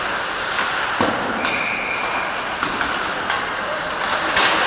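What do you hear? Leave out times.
Ice hockey practice in an echoing rink: sharp cracks of sticks striking pucks and pucks hitting the boards, around ten of them at irregular intervals, over the steady scrape of skates on the ice. A few short high-pitched squeals come and go.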